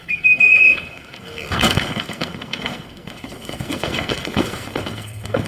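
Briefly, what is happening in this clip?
A downhill mountain bike clattering down a rough dirt track.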